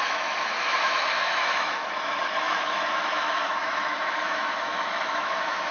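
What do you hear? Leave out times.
Hand-held gas torch burning with a steady hiss as it heats copper for soldering.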